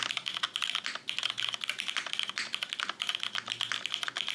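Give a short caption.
Continuous typing on a GS60 custom mechanical keyboard with lubed Cherry MX Brown tactile switches on a UHMWPE plate, o-ring sandwich gasket mounted with no foam, under GMK keycaps. It is a dense, unbroken run of keystrokes with the clack sitting in the upper mids and very little deep low end.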